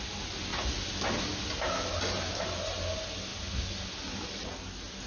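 Ghughra pastries deep-frying in ghee over a low flame: a faint, steady sizzle, with a few light clicks of a wire skimmer against the pan in the first half.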